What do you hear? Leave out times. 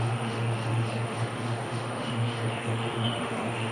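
Outdoor insect and bird ambience.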